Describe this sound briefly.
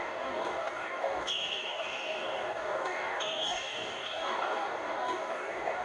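Indoor basketball game sound: a ball dribbling on a hardwood court, with a few short, high-pitched sneaker squeaks.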